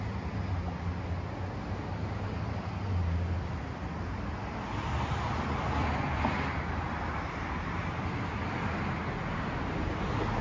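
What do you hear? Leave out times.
Steady street traffic noise.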